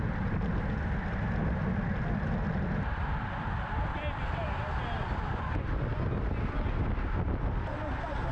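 Wind buffeting a bike-mounted camera's microphone with tyre and road noise, riding at speed in a bunch of racing cyclists. Riders' voices call out in short bursts, more of them near the end.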